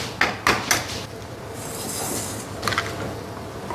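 A hen's egg being cracked: three sharp taps of the shell against a hard edge in the first second, then softer crackling as the shell is pulled apart.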